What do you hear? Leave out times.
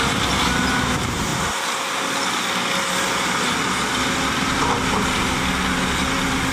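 Diesel engines of heavy earthmoving machines running: a dump truck backing up and raising its tipper body to unload soil, with an excavator and bulldozer working alongside. A steady engine hum fades out and returns a few times over the engine noise.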